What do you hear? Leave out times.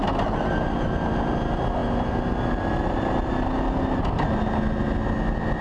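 Off-road rally car's engine running hard at speed.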